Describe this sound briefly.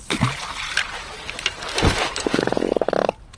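Handling noise of fishing tackle and clothing.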